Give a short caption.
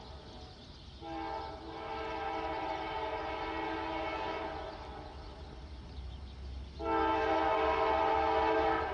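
Diesel locomotive air horn sounding a series of long blasts with short breaks, growing louder as the train approaches, over the low rumble of the oncoming train. The last two blasts are the loudest.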